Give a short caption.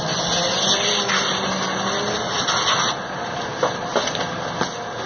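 Liquid being sprayed onto the rear tire of a 50cc ATV to make it spin and smoke in a burnout.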